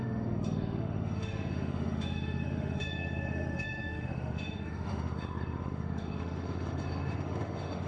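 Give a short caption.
Ride-on miniature train locomotive running with a steady low engine drone.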